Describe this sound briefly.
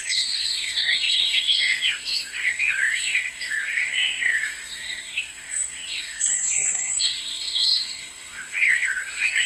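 Several birds chirping and singing, short quick high notes in bursts that come and go.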